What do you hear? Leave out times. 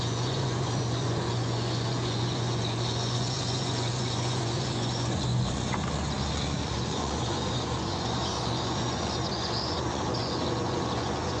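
Engine of a wooden pompong motorboat running steadily under way.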